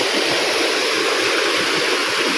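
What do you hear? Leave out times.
Muddy floodwater rushing steadily down a swollen farm creek, overflowing after a heavy downpour.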